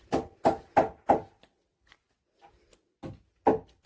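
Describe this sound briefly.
Hammer driving nails into wooden boards.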